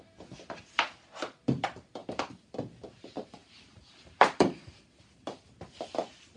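Knee hockey on a hardwood floor: irregular taps and knocks of a mini hockey stick and ball on the wood, mixed with footfalls, in a small room. One knock about four and a half seconds in is the loudest.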